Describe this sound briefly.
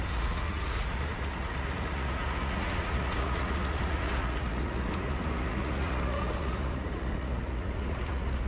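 Heavy diesel engine of a forestry machine running steadily at constant speed.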